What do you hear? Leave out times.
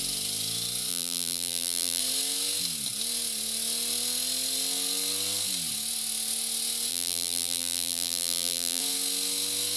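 BMW R1200R's boxer-twin engine accelerating hard through the gears.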